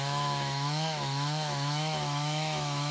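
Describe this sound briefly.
Two-stroke chainsaw revving up and cutting through wood at full throttle, its pitch wavering under the load of the cut.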